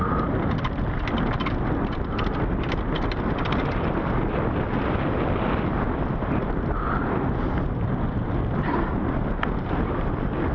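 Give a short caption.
Wind rushing over the action-camera microphone of a mountain bike ridden fast, with the tyres rumbling over the trail and the bike rattling, plus many small clicks and knocks.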